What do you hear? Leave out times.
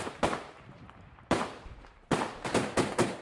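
AK-pattern assault rifles firing at close range.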